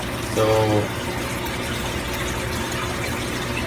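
Steady water noise of a running aquarium: air bubbles rising from a bubble curtain and water churning, with no break or change.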